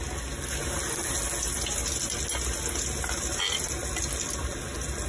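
Hot oil in an electric deep fryer sizzling steadily as akra fritter batter is scraped off a knife into it. A few short clicks of the metal knife against the bowl come between two and four seconds in.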